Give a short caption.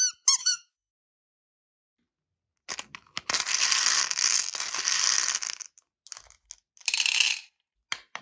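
Soft vinyl squeeze toy squeaking as fingers squeeze it, about fifteen short bending squeaks, some in quick pairs and triples.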